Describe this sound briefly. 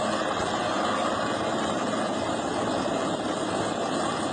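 An engine running loudly and steadily without a break.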